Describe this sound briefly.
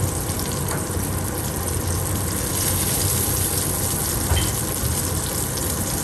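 Sea bass fillets sizzling steadily in hot oil in a frying pan.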